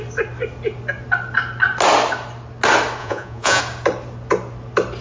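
Men laughing over a video call, rapid bursts of laughter, then three loud sharp outbursts about two seconds in, spaced under a second apart, tapering into smaller ones, with a steady low hum underneath.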